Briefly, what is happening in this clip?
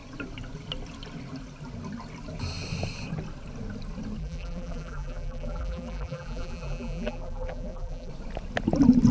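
Scuba diver breathing through a regulator underwater.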